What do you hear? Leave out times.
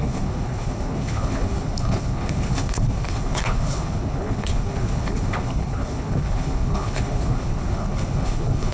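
Baseball trading cards handled in a stack: faint slides and flicks as cards are moved one by one.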